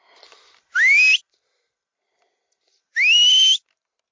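Two loud rising whistles, each about half a second long, about two seconds apart: a hunter's whistle signal to his pointing dogs working the field.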